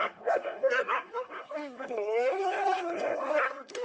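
Several Siberian huskies barking and yipping over each other in short rising-and-falling calls. About halfway through, one dog holds a long howl that slides slowly down in pitch under the barking.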